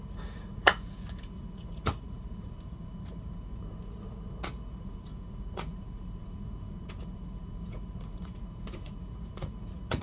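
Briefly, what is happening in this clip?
Trading cards and a rigid plastic card holder being handled and set down on a table.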